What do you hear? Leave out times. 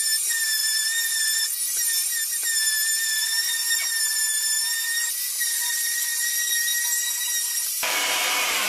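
Harbor Freight variable-speed oscillating multi-tool with a triangle sanding pad running at high speed while it sands thick paint runs off painted wood trim. It makes a steady high-pitched whine.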